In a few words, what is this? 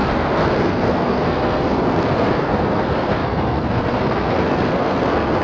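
wind noise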